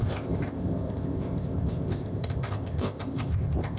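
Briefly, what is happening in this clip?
Narrow-gauge train rolling slowly as it comes to a stop, with a steady low rumble and many sharp clicks and clanks from the wheels and couplings.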